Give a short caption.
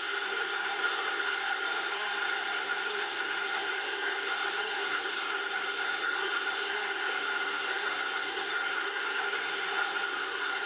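Brushless electric motor driving a bench-test oil pump for a homemade gas-turbine engine, running at a constant speed and pumping hot 0W20 oil. It makes a steady whine of several held tones over a mechanical whirr, with no change in speed.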